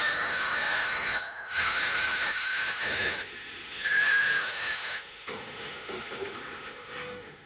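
Angle grinder with a cut-off wheel cutting through rusted car-body sheet metal, a loud steady whine-and-grind. It stops about three and a half seconds in, runs again for about a second, then winds down and fades.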